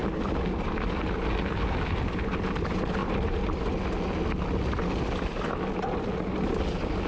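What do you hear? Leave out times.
Steady rush of wind over the microphone of a camera riding along on a moving mountain bike, with the rolling noise of the bike underneath it.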